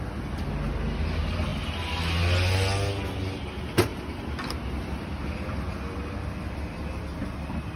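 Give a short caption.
Road traffic: a steady low engine hum.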